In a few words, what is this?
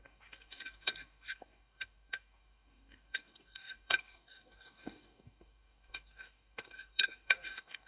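cutlery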